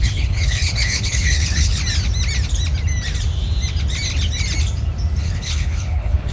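Many small birds chirping and twittering together over a low, steady rumble. Near the end it cuts abruptly to a steady, high, hissing drone of insects.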